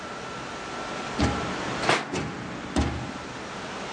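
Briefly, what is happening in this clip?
Hydraulic roof-sheet crimp-curving and roll forming machine running.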